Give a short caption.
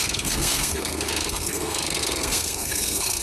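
Very loud bass from four 15-inch DB Drive WDX car subwoofers on about 2,000 watts RMS, heard from outside the vehicle. The bass overloads the recording into a harsh, crackling distortion.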